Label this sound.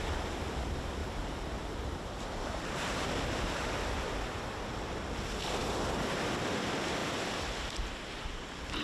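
ocean waves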